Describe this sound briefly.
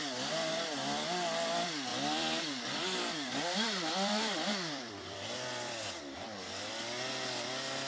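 Stihl gas chainsaw carving western red cedar, revving up and down again and again as it makes short detailing cuts, so its engine pitch keeps rising and falling.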